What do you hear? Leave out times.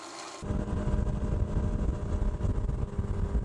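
A Suzuki 115 outboard motor running at speed, with wind and water rushing past the boat.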